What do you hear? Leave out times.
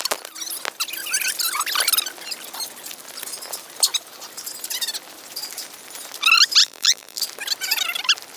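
Clusters of short, high-pitched squeaks and chirps from animals, with scattered light clicks and crunches of footsteps on a dry dirt trail.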